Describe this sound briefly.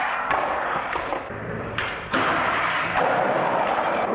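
Skateboard wheels rolling over concrete, broken again and again by sharp clacks of boards popping and landing, from several skate clips cut together.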